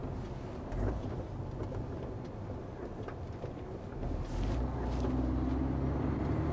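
Lorry's diesel engine and tyre noise heard inside the cab, running steadily as the truck takes a roundabout, with the engine growing louder about four seconds in as it pulls away, and a single brief knock near the start.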